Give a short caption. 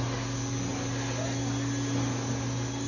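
Steady machine drone with a low hum, like a blower motor running, from a candy display machine. Faint voices are underneath.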